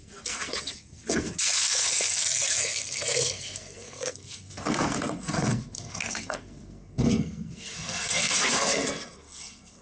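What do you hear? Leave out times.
Intermittent rustling and scraping handling noises in irregular bursts, with scattered sharp clicks.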